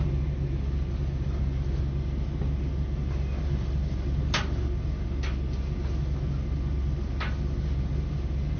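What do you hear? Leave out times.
Steady low rumble with scattered short clicks and knocks as fire-fighting gear is handled.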